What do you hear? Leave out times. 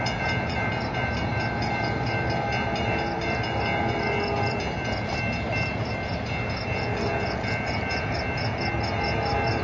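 Horn of an approaching Norfolk Southern diesel locomotive, still out of sight, sounding several long blasts over a steady rumble.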